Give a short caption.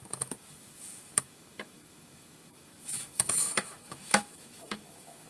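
Sparse light clicks and taps with a few brief rustles: small handling noises in a small room.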